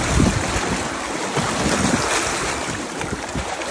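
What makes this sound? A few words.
wind and water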